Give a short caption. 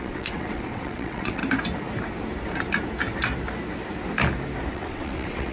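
A scatter of sharp clicks and taps as hard plastic tool handles knock against the bench and are set into a handle holder.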